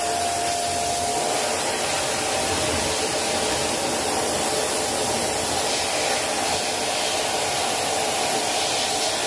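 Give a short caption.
Pink handheld electric balloon pump running steadily, blowing air into an inflatable vinyl bear chair.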